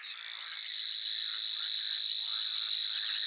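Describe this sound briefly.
Savi's warbler reeling: three long, steady, high-pitched trills.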